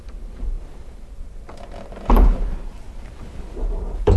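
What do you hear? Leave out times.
Turret reloading press cycling a .257 Roberts brass case through the full-length sizing die.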